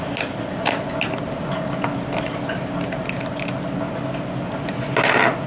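Light clicks and taps of small tools on the phone's plastic and metal parts while a tiny screw is taken out, then a short rasping scrape about four and a half seconds in. A faint steady low hum runs underneath.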